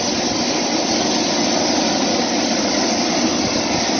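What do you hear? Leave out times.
Model turbine jet engine on an RC buggy running steadily.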